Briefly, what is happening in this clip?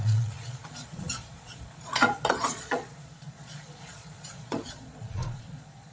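A steel ladle stirring and scraping a thick onion-tomato masala, just mixed with ginger-garlic paste, in a stainless steel pan.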